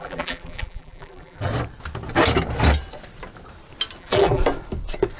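Knocks and scraping as a square is set down and shifted on a high-density polyethylene sheet on a workbench to mark a line. A longer scrape comes around two seconds in, and the loudest knock comes about four and a half seconds in.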